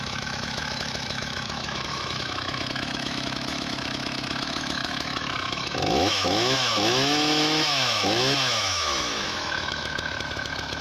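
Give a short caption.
Husqvarna 480 CD two-stroke chainsaw.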